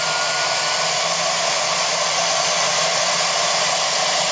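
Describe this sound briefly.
Siemens Green Power Edition vacuum cleaner running with its intake sealed off by a vacuum gauge, a steady rushing whine of the motor straining with no airflow.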